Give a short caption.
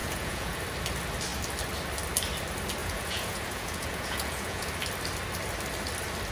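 Steady rain falling on wet stone terraces and the trees around, an even hiss with many single drops spattering close by.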